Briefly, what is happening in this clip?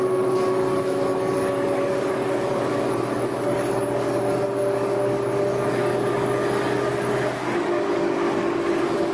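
Diesel engine and drivetrain of a New Flyer D40LF city bus, heard from inside the cabin while the bus is under way. The pitch rises slowly and steadily as it gathers speed.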